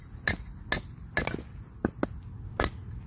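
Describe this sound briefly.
A wooden baton striking a metal blade lodged in an upright stick of firewood, splitting it into kindling.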